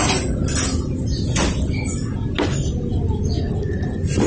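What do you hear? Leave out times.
Fingers breaking and crumbling a damp cake of pressed slate pencil powder: a few soft, scattered crunches.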